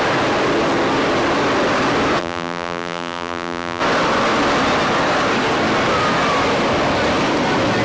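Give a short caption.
Loud, steady rushing noise with faint voices mixed in.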